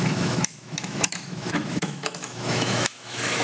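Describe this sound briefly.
A few small clicks and taps of a screwdriver taking screws out of a TV power-supply board and its metal chassis, over a loud, steady rushing background noise.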